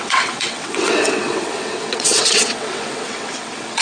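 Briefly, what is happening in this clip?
Sharp metallic clicks and clacks from the arms of a bomb release controller being worked by hand to cock them.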